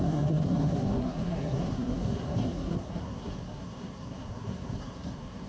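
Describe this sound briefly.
Thunder.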